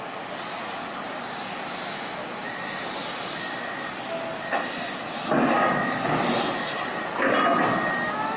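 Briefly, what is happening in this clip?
A cargo ship's steel hull grinding and scraping as it is driven aground onto the beach. A steady hiss comes first.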